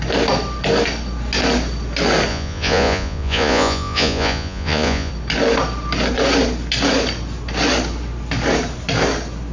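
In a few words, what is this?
rolling pin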